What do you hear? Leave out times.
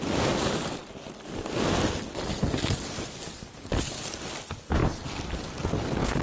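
Plastic wrapping crinkling and rustling in uneven bursts as a rolled pocketed-coil spring unit is unrolled by hand.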